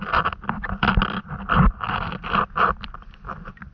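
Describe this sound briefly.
Water sloshing and splashing against a camera held right at the surface as a swimmer moves through a canal, in irregular bursts with short quieter gaps.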